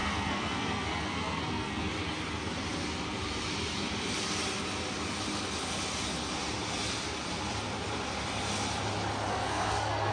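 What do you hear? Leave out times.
A heavy diesel engine running steadily: a low hum under a broad rushing noise.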